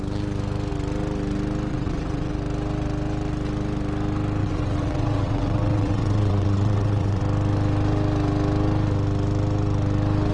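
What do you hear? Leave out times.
A walk-behind rotary push mower's small single-cylinder engine running steadily at mowing speed. Its pitch dips briefly a few times as the blade cuts into thick, tall weeds.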